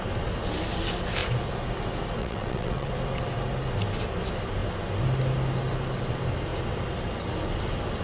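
Steady low rumble with a low hum that shifts in pitch a few times, like a fan or motor running. Faint short hisses come about one and four seconds in.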